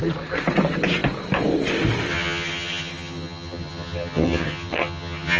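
Orbeez water beads pouring from a plastic bucket into a plastic trough, a wet rushing pour with a few sharp knocks of the bucket against the rim.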